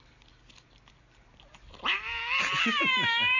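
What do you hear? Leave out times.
Grey-and-white cat yowling while it licks a squeeze-tube treat.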